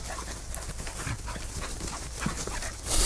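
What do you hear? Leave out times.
A dog moving about in leafy undergrowth and panting.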